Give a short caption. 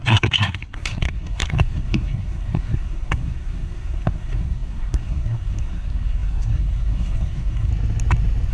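Jeep Wrangler driving slowly on a dirt trail: a steady low engine drone.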